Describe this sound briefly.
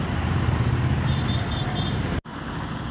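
Road traffic noise: a steady wash of vehicles running past on a busy road.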